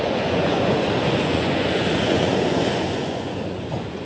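Surf washing up onto the beach: a steady rushing noise that swells just after the start and eases off near the end.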